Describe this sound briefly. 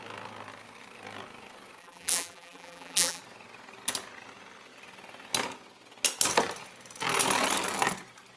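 Two metal-wheeled Beyblade tops, Diablo Nemesis and Lightning L-Drago, spin with a steady whir on a plastic stadium floor and clack sharply each time they collide.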